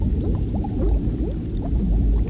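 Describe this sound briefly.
Steady bubbling and gurgling of water, a dense stream of small pops over a deep continuous rumble.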